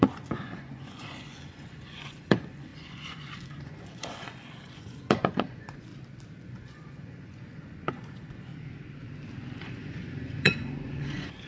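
Wooden spoon scraping and knocking against a white bowl and a glass bowl as a thick, sticky mixture is scooped across. There are several sharp clicks spread out, with a quick cluster of three about halfway through.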